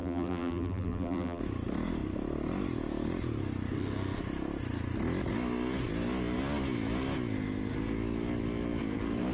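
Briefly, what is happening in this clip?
Yamaha dirt bike's engine running under the rider, its note rising and falling over and over as the throttle is worked along the trail.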